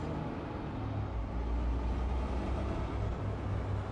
Spielfeld, Strass, Steiermark
austrian slovenian border, 10min stop, staff changes, holding mic out of the window.